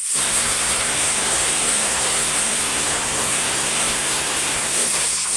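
Aluminium pressure cooker on a gas stove blowing its whistle: steam jets out from under the weight valve with a loud, steady hiss and a high whistle, starting about half a second in. This is the cooker venting once it has come up to pressure.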